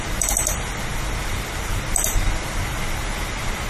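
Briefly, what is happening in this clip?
Computer mouse buttons clicking.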